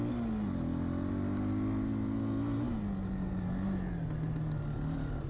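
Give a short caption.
ATV engine heard from the rider's seat, running under throttle.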